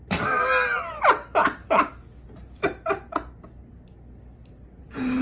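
A man laughing hard: one long high burst, then a string of short laughs that trail off.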